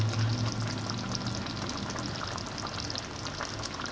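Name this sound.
food sizzling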